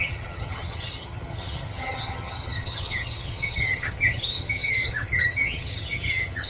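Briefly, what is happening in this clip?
Many birds chirping and calling in short, scattered phrases, over a steady low rumble.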